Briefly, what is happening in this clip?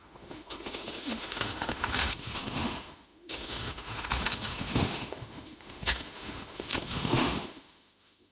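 Metal rake scraping and dragging through loose stony soil in irregular strokes, with gravel rattling and short pauses between strokes.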